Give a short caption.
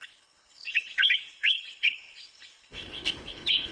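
Common bulbul (Pycnonotus barbatus) singing.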